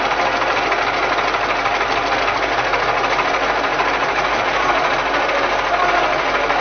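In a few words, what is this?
sewing machine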